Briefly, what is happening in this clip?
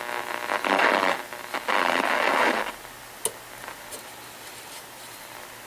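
1965–66 Ford Galaxie push-button AM car radio (Motorola 5TMF) tuned off its station.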